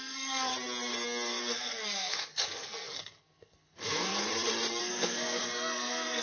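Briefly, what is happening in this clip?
Personal bullet-style blender motor whirring as it purees pumpkin chunks, its pitch sagging now and then under the thick load.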